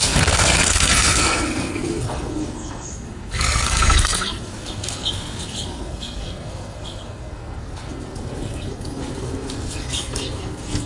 Winter birds at bird feeder, flying eating, calls, wide stereo spaced EM172s. Niagara-on-the-Lake.